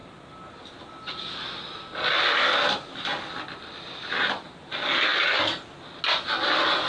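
Pencil scratching lines onto plywood along a straightedge, in three strokes of about half a second to a second each, with one sharp click near the end.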